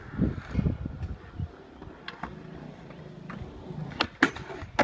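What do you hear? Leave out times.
Skateboard wheels rolling on concrete, broken by several sharp clacks of boards popping and striking.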